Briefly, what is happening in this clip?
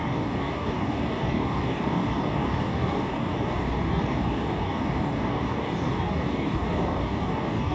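Steady road and tyre noise of a car driving on a highway, heard from inside the cabin: an even, low noise with no breaks or changes.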